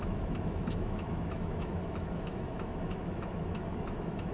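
Car turn-signal indicator ticking evenly, a few times a second, over the steady low rumble of the engine and road heard inside the Jeep's cabin.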